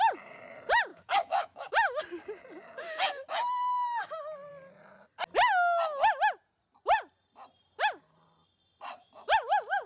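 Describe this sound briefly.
Pug barking and yapping over and over in short, sharp bursts.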